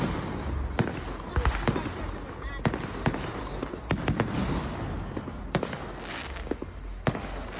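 Aerial fireworks exploding: about a dozen sharp bangs at irregular intervals, some in quick pairs, over a steady low rumble.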